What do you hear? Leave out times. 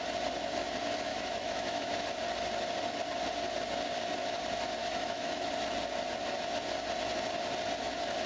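Small Arduino-controlled CNC lathe turning a steel axle under flood coolant: a steady high whine from the running machine over a constant hiss of cutting and coolant spray.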